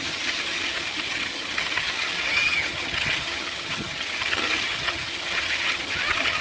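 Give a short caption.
Wind on the microphone and the rumble of mountain bike tyres rolling over a rough dirt road while riding.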